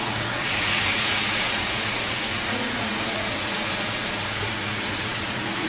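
Bombay duck curry sizzling and simmering in a frying pan on the stove: a steady hiss.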